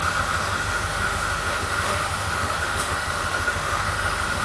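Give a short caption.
Engine running steadily, a low rumble with a steady whine above it.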